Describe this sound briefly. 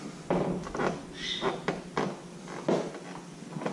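Footsteps going up a flight of stairs.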